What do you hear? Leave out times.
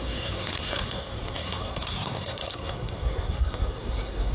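Plastic instant-noodle seasoning sachet crinkling as it is shaken and emptied into a pot of noodles.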